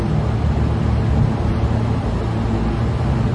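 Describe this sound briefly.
Queensland Rail electric train standing at the platform, its onboard equipment humming steadily with a low drone.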